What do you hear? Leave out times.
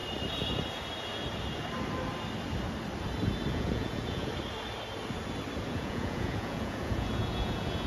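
Ahmedabad Metro train running on the track: a steady rumble with thin, high wheel squeals coming and going.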